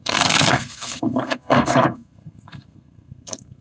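A tarot deck being riffle-shuffled in two halves: one long riffle about a third of a second in, then a second, shorter one, then a few faint card ticks.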